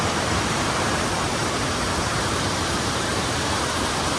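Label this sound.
waterfall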